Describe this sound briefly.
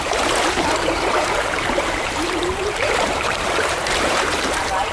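Small waves lapping and washing over rocks along a rocky shoreline: steady splashing and trickling water that swells and ebbs.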